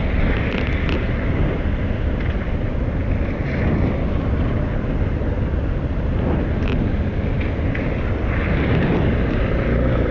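Motorcycle engine running steadily, heard through a camera mounted on the bike, with a few short clicks.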